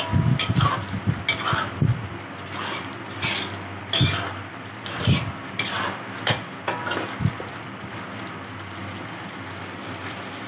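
Metal spatula scraping and knocking against an aluminium wok as thick curry paste is stirred while it fries, at the stage where the oil has separated from the paste. The strokes are irregular and die away about seven and a half seconds in, leaving a steady low hum.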